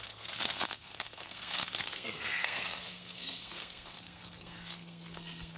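Dry branches and leaves rustling and crackling against the body and camera as someone pushes on foot through hand-cut brush. It comes in bursts, loudest in the first three seconds, then eases as the brush gives way to open ground.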